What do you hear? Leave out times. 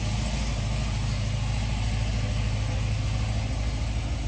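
2012 Corvette Grand Sport's LS3 V8 engine running at a steady, even pitch, with a constant rushing noise over it.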